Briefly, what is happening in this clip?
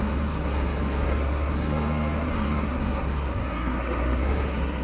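Yamaha Ténéré 700's parallel-twin engine running while riding off-road, its revs rising and falling with the throttle.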